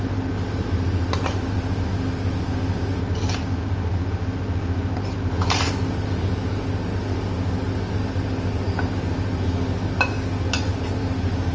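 Scattered light clinks and taps of a glass mixing bowl and dishes being handled, about seven in all, the loudest about five and a half seconds in, over a steady low hum.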